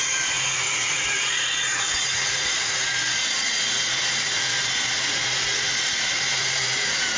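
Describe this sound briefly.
Corded electric hand drill running steadily as it bores a hole through a bolt.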